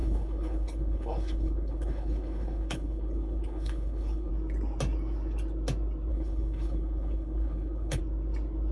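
Cutlery clicking now and then against a plate while a person eats, a few sharp separate clicks over a steady low hum.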